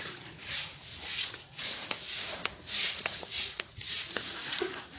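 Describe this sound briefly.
Long-fibre hand broom swishing over a concrete road in quick repeated strokes.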